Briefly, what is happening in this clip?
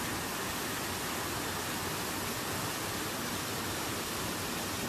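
A waterfall heard close up: water falling over a rock ledge and splashing into a plunge pool, a steady, loud rush of white noise with no change in level.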